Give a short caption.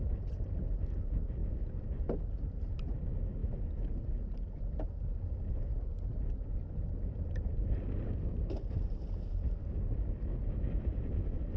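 Steady low rumble of wind buffeting the microphone aboard a small boat, with a few faint knocks scattered through it.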